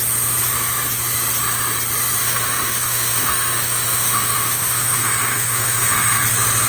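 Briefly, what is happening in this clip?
Model beam engine running on compressed air: a steady hiss of air with a regular exhaust beat as the engine cycles.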